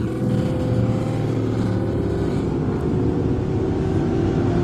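Sport motorcycle engines running hard through a corner, one engine's note rising slowly and steadily as the bike accelerates away.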